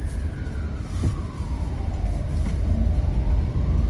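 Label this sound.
siren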